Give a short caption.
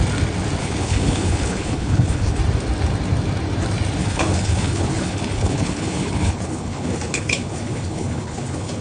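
Hot oil sizzling loudly in a steel kadai as a potato curry fries on a gas stove.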